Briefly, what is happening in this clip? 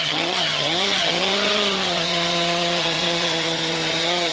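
STIHL MS251 two-stroke chainsaw running at high throttle while bucking a dead, barkless tree trunk into pieces.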